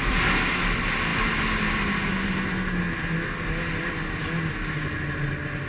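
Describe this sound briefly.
Snowmobile engine under way.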